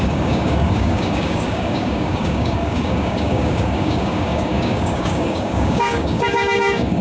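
Bus engine and road noise heard from inside the cabin while driving. About five and a half seconds in, a multi-tone bus horn gives a short toot and a longer blast, then sounds a second blast about a second later.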